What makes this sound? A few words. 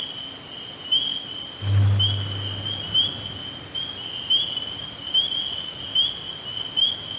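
animal chorus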